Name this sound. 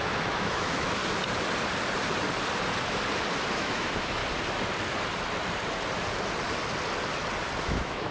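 water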